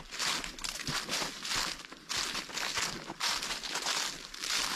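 Footsteps of a hiker walking along a wilderness trail: a regular crunch of each step, about three steps every two seconds.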